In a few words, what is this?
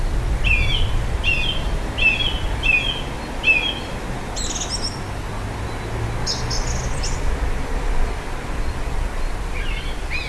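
birds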